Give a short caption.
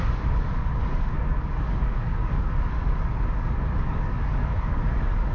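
Steady road and tyre rumble heard inside a moving car's cabin on a worn, patched forest road.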